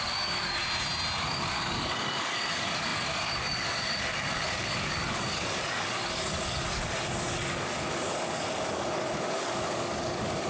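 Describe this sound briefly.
Aircraft engines running loud and steady for the whole stretch, a thin high whine over a constant rush of noise.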